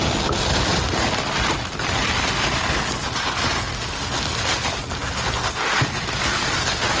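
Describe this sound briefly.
Tissue paper being pulled apart and unwrapped by hand: steady rustling and crinkling with frequent sharp crackles.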